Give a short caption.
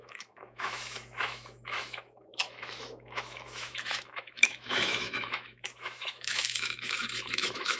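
Knife and fork scraping and clicking against a china plate while cutting fried breakfast food, with bouts of crunchy chewing. The sounds come in irregular spells with short quiet gaps between.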